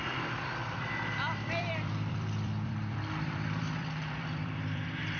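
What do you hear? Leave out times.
Low, steady droning of a propeller bomber's engines, part of the overhead light show's soundtrack, played over loudspeakers in the covered street.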